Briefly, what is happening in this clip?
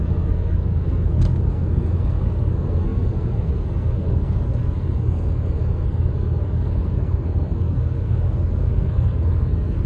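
Ford SVT Focus's 2.0-litre four-cylinder engine and tyre noise heard from inside the cabin while cruising, a steady low drone.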